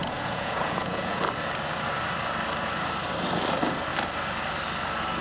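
Boom truck's engine running steadily, under a constant hiss.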